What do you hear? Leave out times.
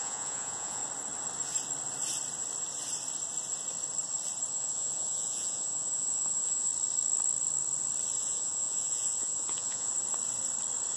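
Insects singing.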